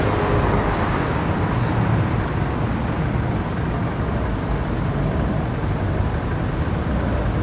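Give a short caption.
Road traffic.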